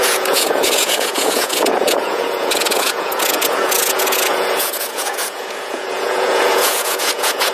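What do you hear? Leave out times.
Gravity-feed paint spray gun hissing in repeated short bursts as its trigger is pulled, spraying basecoat.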